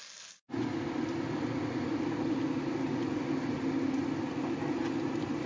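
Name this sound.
frying meat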